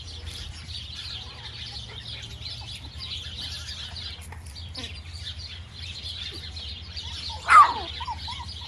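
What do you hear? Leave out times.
Steady chirping of backyard birds, with a few short falling yelps from miniature Schnauzer puppies.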